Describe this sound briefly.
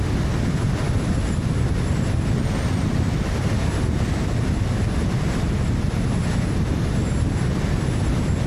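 Wind and road noise on an action camera mounted outside a moving car: a loud, steady low rumble of air buffeting the microphone, with tyre and road noise.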